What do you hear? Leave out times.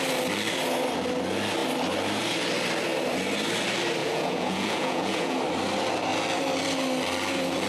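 Kamaz Dakar rally truck's diesel engine revving hard and falling back over and over as the truck drifts in circles.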